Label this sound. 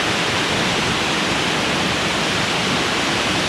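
rushing noise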